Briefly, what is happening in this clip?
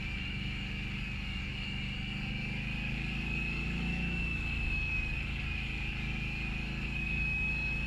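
2015 Indian Scout's 1133 cc liquid-cooled V-twin running under way.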